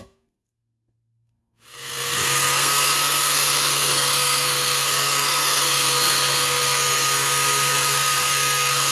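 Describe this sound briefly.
Angle grinder grinding the cutting edge of a steel mower blade to sharpen it. Several short loud bursts come first.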